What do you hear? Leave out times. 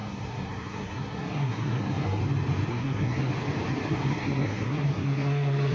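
Diesel locomotive hauling a parcel train through a station.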